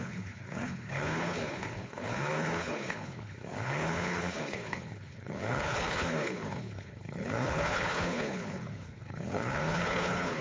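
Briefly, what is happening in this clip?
Home-built L-twin motorcycle engine running on both cylinders.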